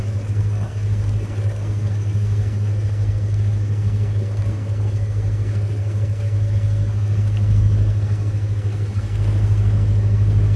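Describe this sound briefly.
A canal boat's engine running steadily while under way, a loud constant low hum.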